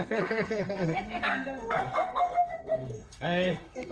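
Small dogs yipping and whining in quick, overlapping calls, with a louder bark near the end.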